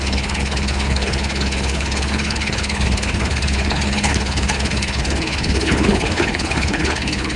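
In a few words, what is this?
excavator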